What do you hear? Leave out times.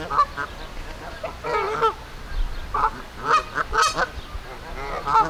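Agitated Canada geese honking over and over in short calls, at times in quick runs of several.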